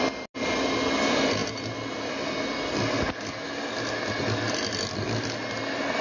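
Electric hand mixer running steadily, its beaters creaming softened butter in a glass bowl to beat air into it. The sound cuts out for a moment about half a second in.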